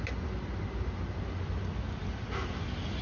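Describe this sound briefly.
Steady low rumble of road traffic, with a few light clicks scattered through it.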